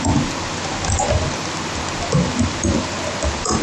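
Keys clicking on a computer keyboard as text is typed: about a dozen irregular keystrokes with short pauses, a few quick ones together near the end.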